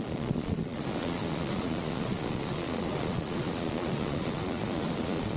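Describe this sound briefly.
Steady roar of the Horseshoe Falls, with wind buffeting the microphone.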